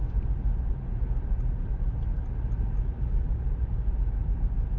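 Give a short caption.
Steady low road and tyre rumble heard inside the cabin of a Tesla Model 3, an electric car, cruising at about 50 km/h. A few brief hissing sounds pass over it.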